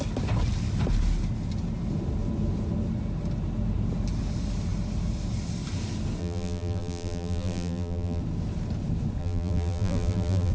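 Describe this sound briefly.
Car cabin noise while driving: a steady low rumble of engine and road heard from inside the car.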